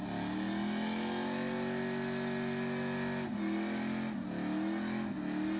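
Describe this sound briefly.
Car engine revved hard and held at high revs during a burnout.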